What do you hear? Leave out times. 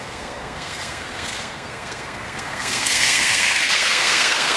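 Street ambience with a low rumble.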